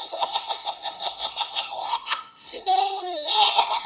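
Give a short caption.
A baby's belly laugh: a long, rapid run of laughter.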